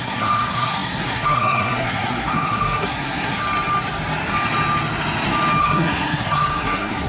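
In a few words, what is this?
reversing alarm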